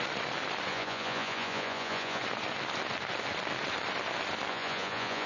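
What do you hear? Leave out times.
A small waterfall rushing over rocks, a steady loud noise.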